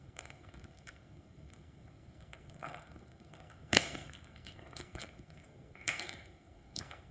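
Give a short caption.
Sharp plastic clicks and snaps from a hand-cream tube's cap and small plastic and silicone toys being handled and opened.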